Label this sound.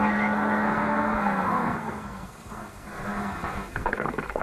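vehicle engine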